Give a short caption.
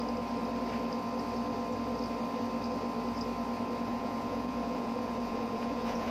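Steady electrical hum with several fixed tones.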